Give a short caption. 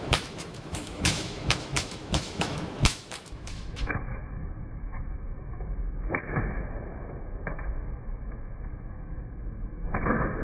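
Fire whips (flaming bullwhips) cracked again and again while being juggled.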